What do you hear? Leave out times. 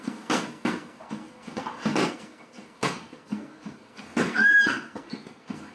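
Boxing gloves striking focus mitts in irregular single punches, each a sharp slap.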